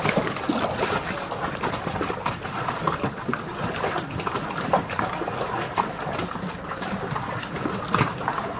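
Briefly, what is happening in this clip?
Small waves lapping and splashing against the hulls of moored boats, a steady run of irregular slaps and gurgles of water.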